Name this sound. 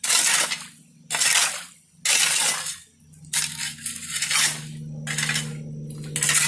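shovel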